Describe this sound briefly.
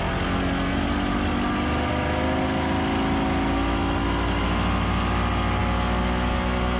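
Evinrude Ocean Pro 150 two-stroke V6 outboard running under throttle.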